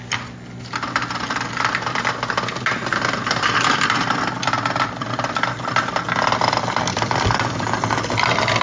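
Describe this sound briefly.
HEXBUG Nano vibrating robot bugs skittering over the plastic habitat and track, a dense rattling clatter of tiny clicks as they buzz against the plastic.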